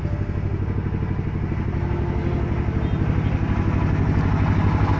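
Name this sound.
vehicle engine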